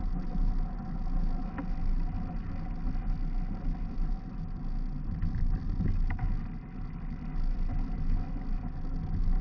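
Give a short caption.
Mountain bike rolling downhill on a snow-covered track, heard through a bike-mounted camera.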